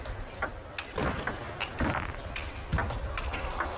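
Table tennis ball clicking off bats and the table during a rally: a string of sharp, irregular clicks, the loudest about a second and two seconds in, then quicker ones roughly every half second.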